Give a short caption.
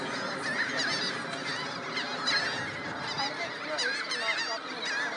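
Dense chorus of a nesting black skimmer and gull-billed tern colony: many short calls overlapping without a break.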